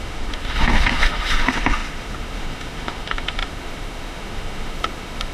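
Knocking and clattering of gear on a fishing kayak, loudest in a short cluster about half a second in, followed by a few scattered single clicks over a faint low rumble of water and wind.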